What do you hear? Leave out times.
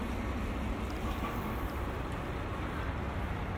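Steady outdoor city ambience at a waterfront: an even low rumble with a constant hiss and no distinct events.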